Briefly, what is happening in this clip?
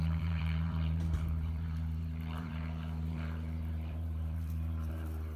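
Propeller plane flying overhead.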